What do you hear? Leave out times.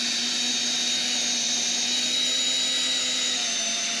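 Sun Joe TJ604E 13.5-amp electric tiller running, a steady motor whine as its tines churn through soil.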